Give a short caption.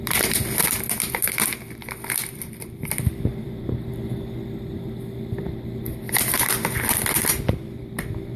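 Plastic snack bag of Fritos corn chips crinkling as a kitten noses into it and pulls at it. It comes in three bouts.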